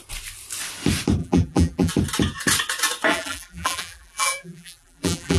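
Brisk, repeated strokes of a hand brush scrubbing over brick, about four a second, with a short metallic clink with a brief ring a little past the middle.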